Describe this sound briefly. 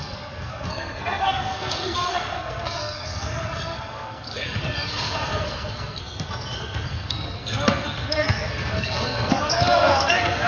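Basketball game play on a hardwood gym floor: a ball bouncing and short sharp squeaks, most likely sneakers, echoing in the gym with indistinct voices.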